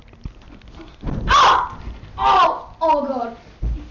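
A young girl's voice shrieking and squealing in short outbursts without words, loudest about one and a half seconds in, followed by a low thud near the end.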